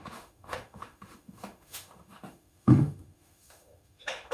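Handling noises: the plastic cap of a chain-oil bottle is screwed on with small clicks and rattles, and a single solid thump about three seconds in as the bottle is set down. Near the end come a few sharper clicks as the chainsaw's chain oil filler cap is turned.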